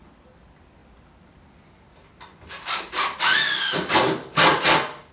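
Cordless drill driving a screw into timber in a run of about eight short trigger bursts, starting about two seconds in and lasting about three seconds. One longer burst carries a thin, high, falling whine.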